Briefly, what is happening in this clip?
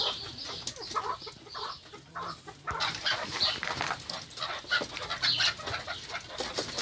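Chukar partridges calling in a continuous chatter of short, rapidly repeated notes, with a few wing flaps as a bird flutters up.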